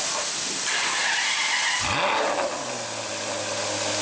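Ferrari 599 GTO's 6.0-litre V12 starting up about two seconds in: a quick flare of revs that settles into a steady idle, over a constant hiss.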